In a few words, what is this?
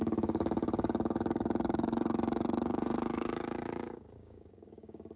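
motorcycle exhaust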